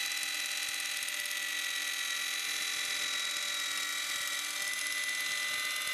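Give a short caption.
JML hands-free electric can opener running on a tin, its small motor giving a steady whir with a high whine as it works its way round the rim cutting the lid.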